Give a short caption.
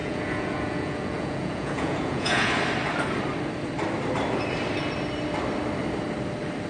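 Hydraulic guillotine shear running with a steady mechanical hum.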